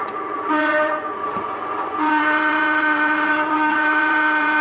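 HO scale model diesel locomotive's sound-decoder horn: a short blast about half a second in, then one long, steady blast.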